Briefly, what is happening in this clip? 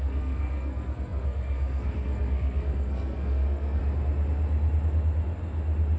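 EMD diesel locomotive of a passenger excursion train running, a steady low engine rumble.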